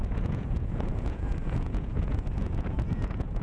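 Wind buffeting the microphone: a loud, continuous low rumble with frequent crackling pops.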